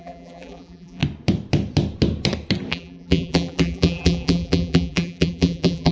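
A hand tool tapping against rock and gravel in a fast, even run of sharp knocks, about four a second, starting about half a second in, with a brief pause about halfway through.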